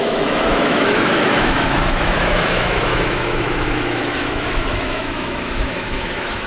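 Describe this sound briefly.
4x4 SUV engine revving hard as it drives through soft dune sand, its tyres throwing up sand.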